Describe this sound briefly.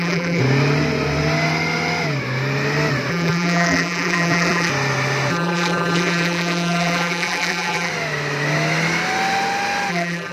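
Suzuki 4x4's engine revving under load, its pitch rising and dipping again and again as the stuck vehicle is winched and driven up out of a muddy rut.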